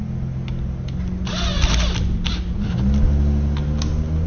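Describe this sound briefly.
Cordless drill/driver turning slowly and carefully, driving small screws into the plastic transmission housing of an RC monster truck.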